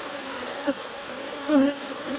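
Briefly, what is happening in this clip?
Honey bees buzzing around an open hive, a steady drone with individual bees swooping close by now and then.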